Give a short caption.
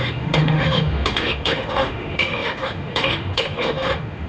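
Metal spatula scraping and clacking against a wok, stirring in hot oil, with a sizzle underneath.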